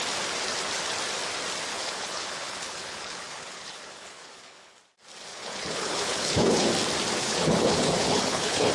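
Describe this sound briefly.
Steady rain falling on leaves and the ground, an even hiss.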